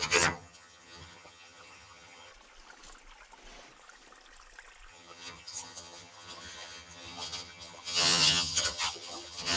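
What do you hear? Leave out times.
Water splashing and trickling.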